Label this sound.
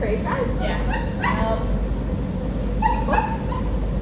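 dog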